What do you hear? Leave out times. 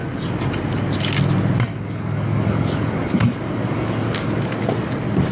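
Tire irons knocking against a steel wheel rim while a tire bead is pried over it by hand.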